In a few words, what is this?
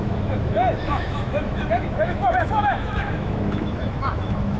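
voices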